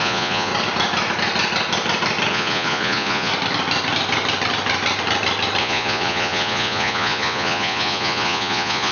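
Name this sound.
motorcycle engine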